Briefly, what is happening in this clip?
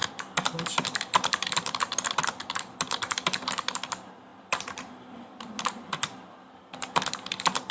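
Typing on a computer keyboard: quick runs of keystroke clicks.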